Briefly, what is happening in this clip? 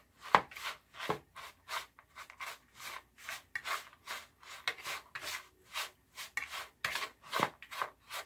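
A spoon stirring shredded zucchini, nuts and dry ingredients together in a mixing bowl.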